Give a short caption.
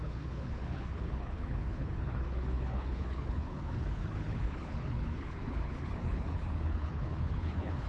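City street traffic: cars passing with a steady low rumble.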